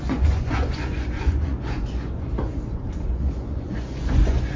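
Long knife slicing through smoked brisket and touching a wooden cutting board: a few faint, irregular cutting strokes.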